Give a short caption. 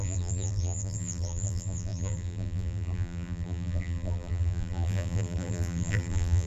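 A flock of chickens clucking while feeding.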